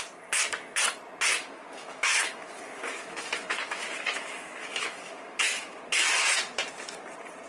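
Freshly sharpened kitchen knife slicing through a printed paper page in a series of short swishing cuts, with one longer, louder slice about five and a half seconds in; the clean cuts show a sharp edge.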